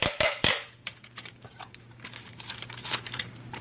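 Clear packing tape pulled off its roll in a hand dispenser in four quick, sharp crackling rips within the first second, followed by faint crinkling of the tape as it is handled.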